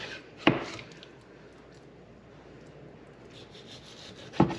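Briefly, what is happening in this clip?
A sharp kitchen knife slicing through a raw pork loin, with about five sharp knocks as the blade comes down on the cutting board.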